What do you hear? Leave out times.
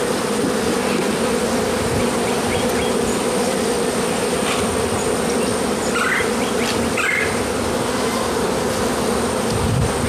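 Honey bees buzzing around an opened hive as its frames are worked, a steady continuous hum.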